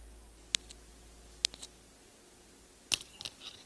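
A few faint, sharp clicks about a second apart, then softer ticks near the end, from small items being handled.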